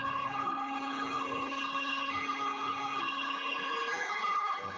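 Ambulance two-tone siren alternating between a high and a low note about every second. Near the end the tones slide lower as the vehicle passes and road noise rises.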